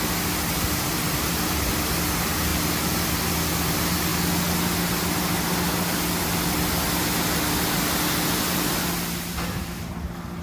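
Ryko Pulse touch-free car wash spraying high-pressure water over a car to rinse off the foam: a steady hiss of spray over a low, steady hum. About nine and a half seconds in, the spray cuts off and the hiss drops away.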